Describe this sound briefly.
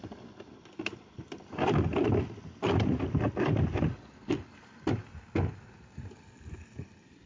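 Stone-coated steel roof tiles being handled and fitted: irregular knocks, clatter and scraping of the metal panels, coming in short spells with pauses between.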